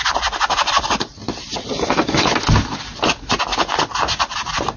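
Foam ink blending tool dabbed on an ink pad and rubbed along paper edges: many faint, quick scratchy strokes, with one louder knock about halfway through.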